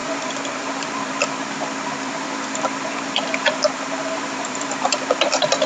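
Typing on a computer keyboard: a few scattered keystrokes, then a quick run of key clicks in the last couple of seconds, over a faint steady hum.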